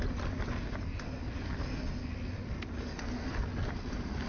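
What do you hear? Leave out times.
Mountain bike rolling along dirt singletrack: steady tyre noise on the dirt, with frequent sharp clicks and rattles from the bike over bumps and roots.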